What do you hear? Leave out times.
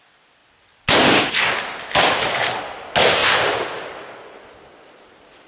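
Rifle shots from a Marlin 336 lever-action in .30-30.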